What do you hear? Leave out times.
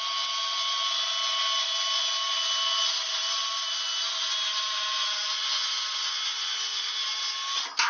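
Circular saw cross-cutting a sheet of plywood.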